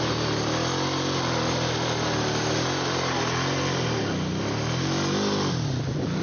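Honda four-wheeler's engine revving under throttle while spinning donuts in snow. Its pitch holds steady at first, then dips and climbs back twice in the second half.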